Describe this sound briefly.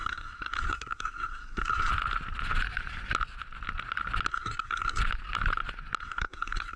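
Mountain bike riding down a rough trail: the bike rattles, with frequent sharp knocks and clatters over roots and rocks, tyres rumble, and a steady high-pitched whirr runs underneath.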